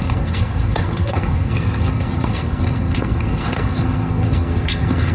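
Tennis rally on a hard court: sharp pops of racket strikes and ball bounces, a few each second or two, the loudest a racket hit by the near player about three and a half seconds in.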